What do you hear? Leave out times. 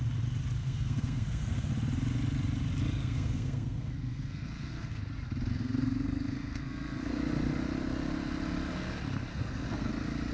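Motorcycle engine running as the bike is ridden at low speed.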